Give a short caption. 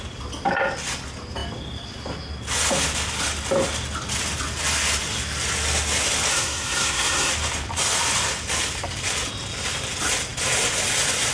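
A steady hiss with scattered clinks and knocks of pots and utensils, from kitchen cooking work.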